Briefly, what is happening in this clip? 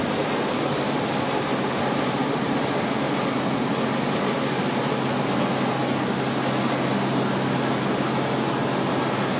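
PP/PE film and woven-bag crushing and washing line running.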